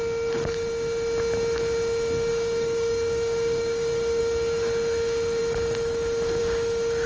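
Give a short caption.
A steady electrical hum at one fixed pitch with faint overtones, and several sharp clicks or taps over it.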